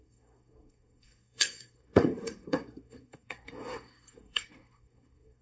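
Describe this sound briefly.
Metal fork and ceramic plate clinking and knocking together as the plate of noodles is handled.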